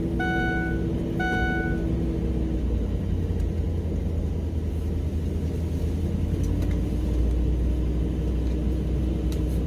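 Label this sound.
car engine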